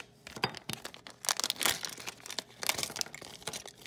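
Plastic LEGO minifigure blind-bag pouch crinkling as it is torn open and shaken out, with small plastic minifigure parts dropping out onto the table in a run of short clicks.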